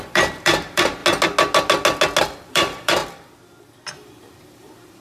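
Wooden spatula knocking quickly against a Copper Chef square pan while mixing dry-cooked potatoes, about twenty sharp knocks that speed up in the middle and stop about three seconds in, then one more knock about a second later.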